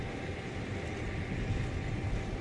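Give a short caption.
EP2K electric locomotive with a passenger train, heard from a distance as a steady low rumble with a faint steady hum.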